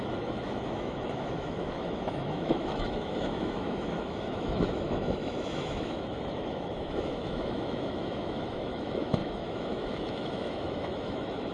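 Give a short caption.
Waves washing and breaking over a rock shelf, a steady surf wash.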